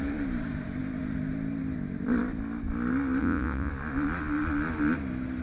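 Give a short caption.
Motocross bike engine heard from the bike's own onboard camera, revving up and falling back over and over as the rider accelerates down the straights and shuts the throttle for the corners.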